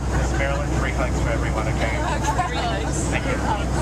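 Steady low drone of a Boeing 737 airliner in flight, heard inside the cabin, under several people talking at once.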